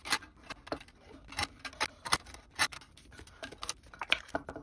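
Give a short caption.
Hands handling the parts of a picture frame: sharp clicks, taps and scrapes as the clear pane and the backing board are lifted out of and pressed into the black frame, with light rustling.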